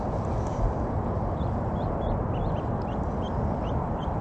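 Small birds chirping in short repeated notes, several a second, over a steady low rushing noise, with a brief thump about a second in.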